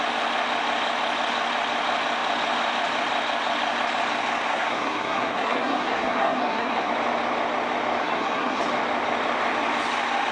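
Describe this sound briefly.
Fire engine's diesel engine running loud and steady as the truck pulls slowly out of the station bay.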